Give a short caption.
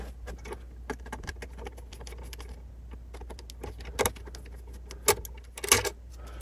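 Screwdriver working the terminal screws on a mechanical heat detector's plastic base, with scattered small clicks and light knocks of metal and plastic being handled as the wires and end-of-line resistor are freed.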